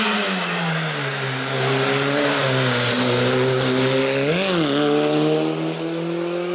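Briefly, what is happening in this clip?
Small Peugeot hatchback race car's engine revving hard, its pitch climbing and dropping again and again as it accelerates and slows between cones, with several sharp rev blips.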